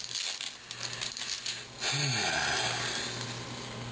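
Foil card-pack wrappers crinkling and baseball cards rustling as they are handled and shuffled. About two seconds in, a short vocal sound that falls in pitch, after which only a steady hiss remains.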